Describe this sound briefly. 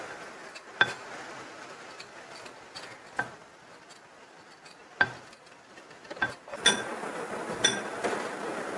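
Kitchen knife slicing fresh ginger on a hard board.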